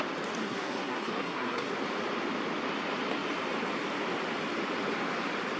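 Steady rain falling, an even hiss with a few faint sharp ticks of drops.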